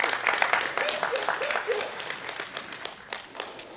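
Congregation applauding, with a few voices calling out in the first couple of seconds. The clapping thins out and fades toward the end.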